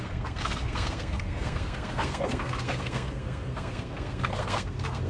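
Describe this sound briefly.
Wind rumbling on the microphone over moving water, with scattered short scratchy rustles as a small squid on its jig is handled.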